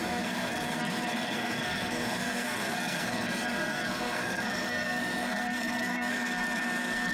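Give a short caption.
Steady whirring hiss of the vacuum source feeding a player-piano pouch dishing tool, running throughout.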